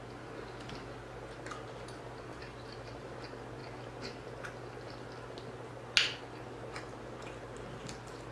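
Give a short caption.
Close-miked chewing and lip smacks of a person eating, with the light clicks and scrapes of a metal fork against a clear plastic food tray.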